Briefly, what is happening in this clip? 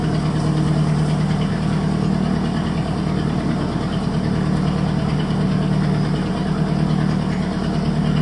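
A small boat's engine running steadily at low speed, a low drone that swells slightly now and then.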